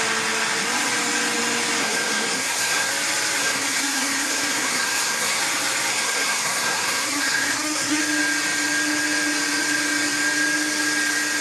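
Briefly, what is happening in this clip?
Countertop blender switched on and running, blending a thick Irish moss and aloe gel concentrate.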